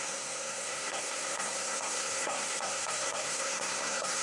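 A chef's knife chopping onion on a wooden cutting board: about a dozen quick, sharp knife strikes starting about a second in. Under them, pancetta sizzles steadily as it fries in olive oil.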